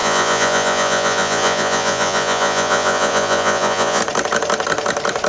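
Bing vertical live-steam toy engine running, together with the belt-driven tinplate workshop models it powers, making a rapid, even mechanical clatter as it is eased down to a more sedate speed.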